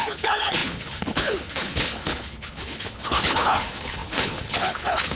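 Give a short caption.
Rapid rifle fire in a firefight, many shots in quick succession throughout, with voices shouting over it a couple of times.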